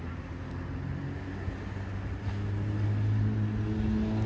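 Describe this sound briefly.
Mack front-end loader garbage truck's diesel engine running as it approaches.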